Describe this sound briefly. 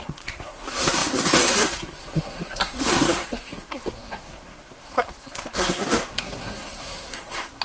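A person slurping thick, chewy Neoguri spicy ramen noodles loudly from a bowl, four long slurps in turn, with light clicks and clinks of chopsticks on the bowl between them.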